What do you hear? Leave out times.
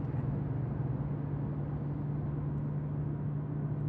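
Car cabin noise while driving at speed: a steady drone of tyres and engine with a steady low hum, heard from inside the car.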